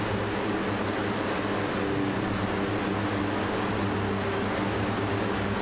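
Steady low hum with an even hiss over it, unchanging throughout: the background drone of running machinery in the room, like an air conditioner.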